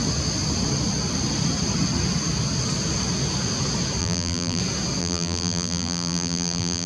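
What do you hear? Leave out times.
Steady, high-pitched chorus of insects, holding two even tones throughout, with a low background rumble underneath.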